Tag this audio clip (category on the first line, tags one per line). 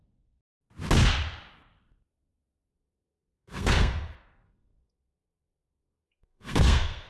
Sound effects > Human sounds and actions
anime
arm
attack
bang
battle
boom
brawl
combat
decking
explosion
fate
fight
fighter
fighting
firecracker
heavy
hit
impact
karate
kick
kicking
koyama
kung-fu
martialarts
melee
punch
punches
punching
TMNT
yasomasa